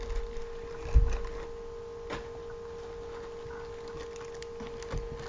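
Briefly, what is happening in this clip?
Small cardboard blind box and plastic packet being handled and torn open: scattered crinkles and clicks.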